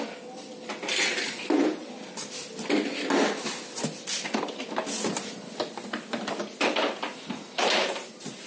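Hard plastic wardrobe panels being handled in and out of their cardboard box: irregular clattering knocks of plastic on plastic with scraping and rustling of cardboard. The loudest knock comes about one and a half seconds in, with more around the middle and near the end.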